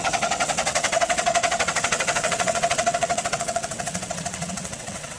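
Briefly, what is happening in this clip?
Miniature ride-on railway train running past on its track and moving away.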